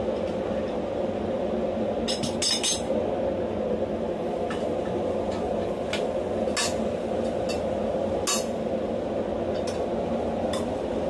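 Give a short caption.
Sharp metallic clinks of steel tools being handled at a bench vise while a hot wrench eye is twisted with a large adjustable wrench.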